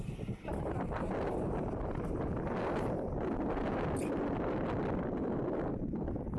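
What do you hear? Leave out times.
Loud, steady wind noise buffeting the phone's microphone while moving along a road, dropping briefly a few times.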